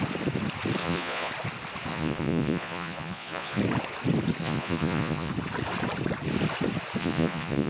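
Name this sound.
waves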